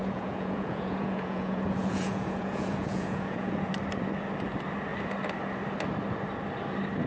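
A steady low engine hum over a wash of noise, with a couple of brief sharp clicks.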